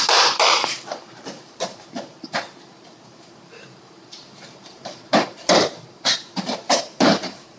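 Bare feet and hands thumping on foam gymnastics mats during a tumbling pass. A few soft footfalls at first, a quiet stretch in the middle, then a quick run of sharper thumps in the second half as she springs and lands.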